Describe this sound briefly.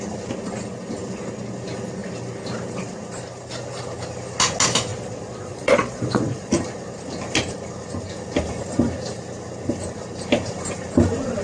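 Kitchen utensils and dishes being handled.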